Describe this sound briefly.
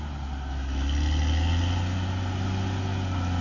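CAT D6R XL bulldozer's diesel engine running under changing load as it works.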